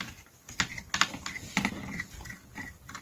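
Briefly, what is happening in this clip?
Small screwdriver loosening the screws of a laptop motherboard's heatsink: irregular sharp clicks and ticks of the tool and screws on the metal bracket.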